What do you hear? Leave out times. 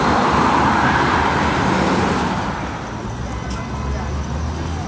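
Road traffic.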